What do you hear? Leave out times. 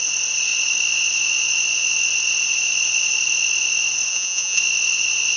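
Crickets trilling steadily in a continuous, high-pitched night chorus with no breaks.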